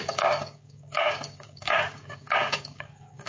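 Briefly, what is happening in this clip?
Knife chopping morning glory (water spinach) on a cutting board.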